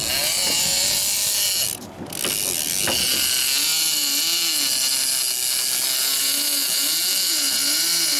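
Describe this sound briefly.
Fishing reel's drag clicker buzzing steadily as line peels off the spool.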